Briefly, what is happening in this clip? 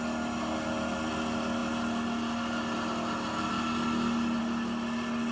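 Walk-behind double-drum roller's small petrol engine running steadily under load as the roller is pushed across bare soil.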